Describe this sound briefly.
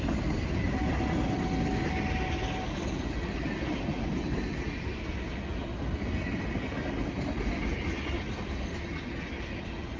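Mixed freight cars of a manifest train (covered hoppers, boxcars and tank cars) rolling past close by.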